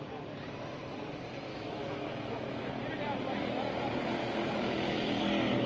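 A motor vehicle's engine running nearby, getting louder from about one and a half seconds in as it comes closer, over street noise and faint voices.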